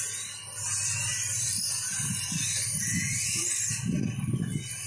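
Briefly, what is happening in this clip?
1/5-scale RC motorcycles racing, their motors giving a high whine that rises and falls in pitch as they accelerate and slow through the corners.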